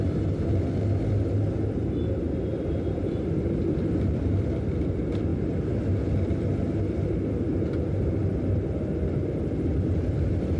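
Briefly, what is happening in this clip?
Steady engine and road noise inside a moving car's cabin.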